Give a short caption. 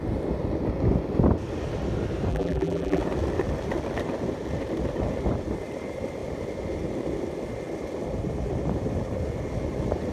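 Skateboard wheels rolling over rough, cracked asphalt: a steady rumble, with wind buffeting the microphone.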